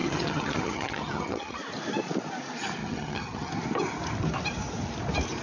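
Outdoor pedestrian ambience: passers-by talking and footsteps on the walkway, with scattered short clicks and knocks.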